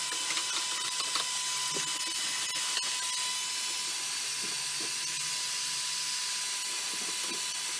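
Electric heat gun blowing with a steady hiss and a constant high whine, while a scraper scratches softened paint off a steel tube frame, with light intermittent scraping clicks.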